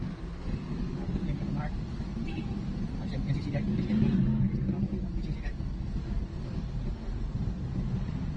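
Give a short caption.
Car running along a street, heard from inside the cabin as a steady low rumble of engine and road noise.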